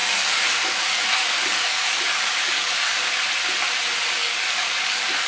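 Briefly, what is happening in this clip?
Cauliflower and potato pieces sizzling steadily as they fry in a steel kadai.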